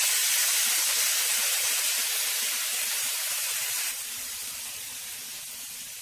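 Soaked moong dal, still wet, sizzling in hot oil in a kadai with spinach and tempering: a strong, even sizzling hiss that eases about three and a half seconds in, with a brief break near the end.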